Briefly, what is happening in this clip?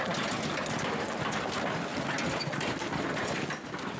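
Horse-drawn cart on rubber tyres moving over a gravel track.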